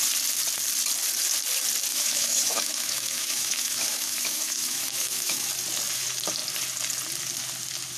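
Sliced onions sizzling in hot oil in a kadai, with a spatula stirring and scraping them and a couple of sharper clicks against the pan.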